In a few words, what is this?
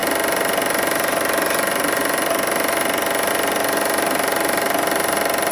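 film projector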